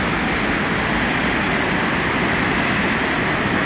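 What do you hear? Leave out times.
Steady rushing roar of the Grand Falls, a large river waterfall on the Saint John River, running in high flow with heavy white water pouring over the drop.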